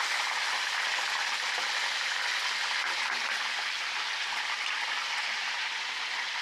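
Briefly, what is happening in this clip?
Whole mojarras deep-frying in hot oil in a copper cazuela: a steady sizzle with crackle.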